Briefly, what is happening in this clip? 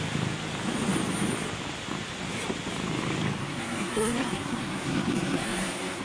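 Domestic cat purring faintly and steadily while it is stroked.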